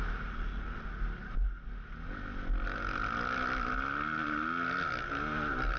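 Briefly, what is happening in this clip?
Motocross bike engine heard from on board, its revs repeatedly rising and falling as the rider accelerates and shifts around the track, with occasional sharp knocks.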